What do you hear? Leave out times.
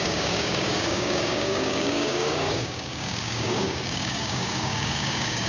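Several demolition derby cars' engines running and revving together.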